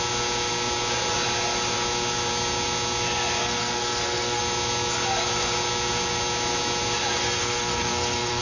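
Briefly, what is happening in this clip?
Steady electrical hum with several constant tones over a low hiss, unchanging throughout; no other sound stands out.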